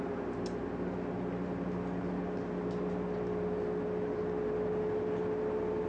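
Steady hum of a running appliance, holding one even pitch throughout, with a faint click just under half a second in.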